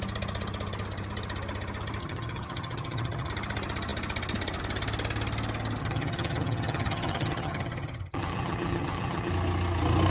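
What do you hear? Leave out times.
Tractor engine running steadily.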